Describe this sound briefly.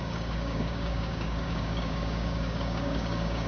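Diesel engine of heavy earthmoving machinery running steadily under load.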